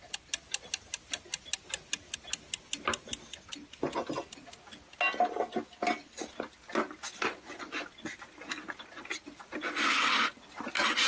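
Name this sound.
clock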